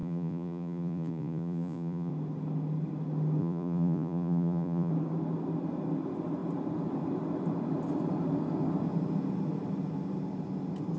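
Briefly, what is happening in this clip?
Cabin sound of a Boeing 737-800 taxiing, its CFM56-7B engines running at low thrust: a steady low hum under a rush of air and machinery.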